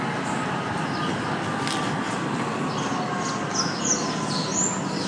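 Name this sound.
outdoor ambience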